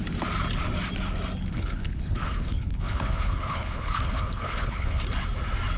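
Spinning reel being cranked steadily, its gears whirring with fine ticking, as a hooked fish is reeled up under load.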